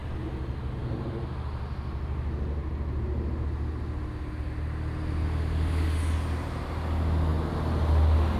牡丹社事件紀念公園, Pingtung County - In the parking lot
In the parking lot, traffic sound, Bird cry, Dog barking, Plane flying through